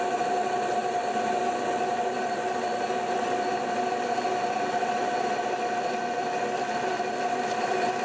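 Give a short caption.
Metal lathe running with its automatic carriage feed engaged while a boring bar cuts the bore of a cast aluminium wheel. It gives a steady, loud mechanical whine with one strong high tone.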